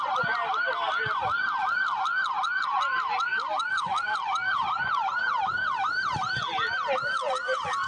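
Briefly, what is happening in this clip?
Police car sirens, several at once.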